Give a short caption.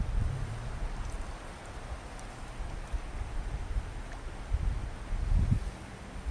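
Wind buffeting the camera microphone, a low rumble that swells and falls in gusts.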